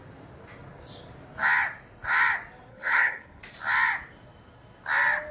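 House crow cawing five times in a row, harsh calls about three-quarters of a second apart. The last caw comes after a slightly longer pause.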